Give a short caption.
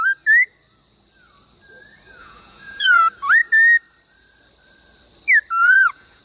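Laughingthrush singing.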